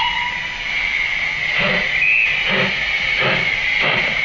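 Steam locomotive sound: a whistle that ends about a second in, then steady steam hiss. Exhaust chuffs begin about two seconds in and come closer together as the engine starts away.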